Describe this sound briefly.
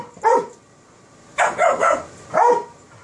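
Terrier barking over and over in play, in quick runs of several short barks with brief pauses between them.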